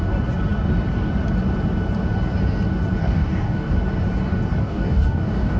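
Boeing 737 jet engines heard from inside the cabin over the wing while the airliner taxis. A steady low rumble with a thin, even whine on top, neither rising nor falling.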